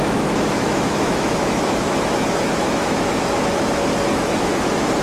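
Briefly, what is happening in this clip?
Loud, steady machinery din of a ship's engine room, with pumps and motors running.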